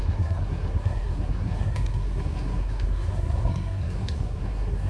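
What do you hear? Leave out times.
Scania N230UD double-decker bus engine running under way, a heavy low rumble whose note rises and falls with the driving.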